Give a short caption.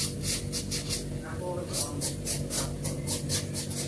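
Soft pastel stick scratching across paper in quick repeated shading strokes.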